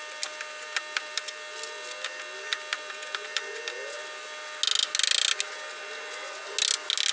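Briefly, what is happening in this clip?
Metal clicks and knocks of a screwdriver and the motor's metal end housing as an old electric motor is reassembled.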